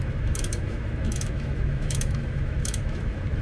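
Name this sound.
ratchet wrench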